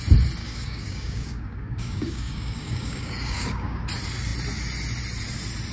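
Aerosol can of SEM Color Coat upholstery paint spraying in three long hissing bursts with short pauses between, laying a coat of paint onto an interior trim piece.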